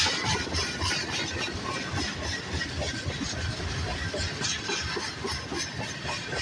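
Freight train of covered hoppers and tank cars rolling past close by: a steady rumble of steel wheels on rail, with irregular clicking and clanking from the wheels and cars.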